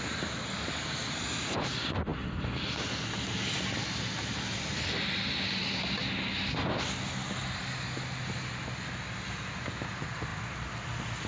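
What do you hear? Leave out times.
Heavy rain falling steadily, a constant hiss on wet pavement.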